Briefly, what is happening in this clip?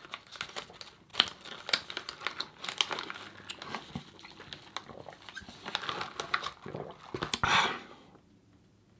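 Paper or plastic food wrapping crinkling and rustling as it is handled, in several bursts with short pauses.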